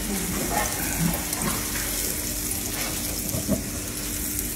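Butter sizzling with a steady hiss on a hot griddle pan as a silicone pastry brush spreads it.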